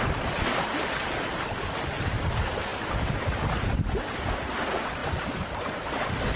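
Wind on the microphone and waves and water rushing past a sailboat's hull under sail: a steady hiss with an uneven low rumble.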